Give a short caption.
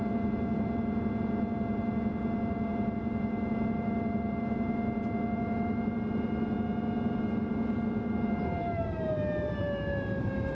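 Boeing 767-300 cabin noise while taxiing: steady whines and a hum from the aircraft's engines and systems over a rushing noise.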